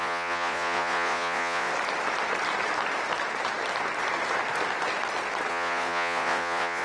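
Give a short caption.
Audience applauding, steady and unbroken.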